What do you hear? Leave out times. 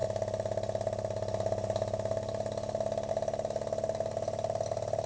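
Scratch-built double-acting uniflow-type model steam engine running fast on extra steam, its big central cylinder exhaust giving a rapid, even beat at a steady level.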